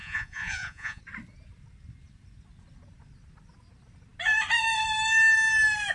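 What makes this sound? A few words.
chicken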